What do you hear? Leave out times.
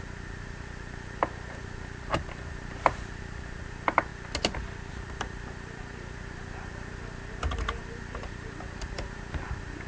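Irregular single clicks of someone working a computer, about a dozen spread unevenly, over a steady faint electrical hum.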